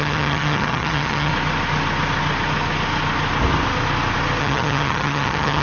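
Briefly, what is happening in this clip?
Mitsubishi Fuso Canter tipper truck running steadily as its hydraulic ram raises the tipper body, a low even hum.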